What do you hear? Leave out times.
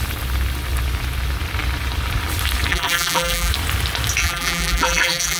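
Breaded fish fingers sizzling and crackling as they are shallow-fried in hot oil in a cast iron skillet.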